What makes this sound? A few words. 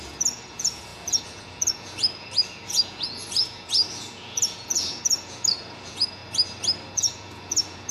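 finch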